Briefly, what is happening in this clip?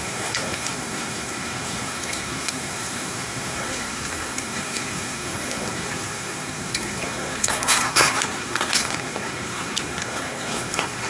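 A person eating: a metal spoon clicks sharply against the bowl and plate now and then, between quiet chewing.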